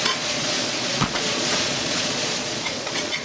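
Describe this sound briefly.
Shredded cabbage and meat sizzling on a flat iron griddle as they are tossed with two metal spatulas. Scattered clicks and scrapes come from the spatulas striking the iron plate over a steady frying hiss.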